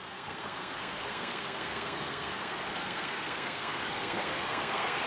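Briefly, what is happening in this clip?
Heavy rain pouring onto a street and parked cars: a steady hiss of downpour with water running on the road. The loudness dips and swells a few times.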